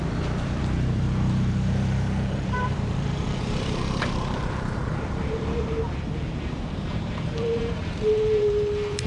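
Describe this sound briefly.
Road traffic: motor vehicle engines running and passing.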